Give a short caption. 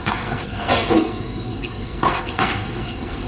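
Tennis rallies.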